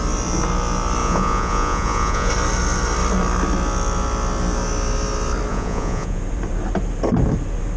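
Electric hair clippers buzzing steadily while cutting hair, switched off about five and a half seconds in. Two sharp knocks follow near the end, the first the loudest sound here.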